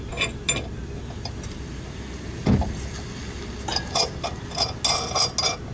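A bolt being threaded by hand into the steel head of a Husky Centerline weight distribution hitch: light metal clicks and scrapes, one dull knock a little before halfway, and a cluster of sharper metallic clinks near the end.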